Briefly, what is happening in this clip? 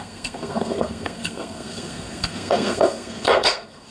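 Metal parts of a model locomotive's gas burner clinking and knocking as they are handled and worked with a hand tool: irregular clicks and taps.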